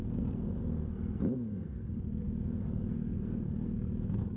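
Yamaha R1 sportbike's inline-four engine running steadily while riding, with a brief dip and rise in pitch about one and a half seconds in.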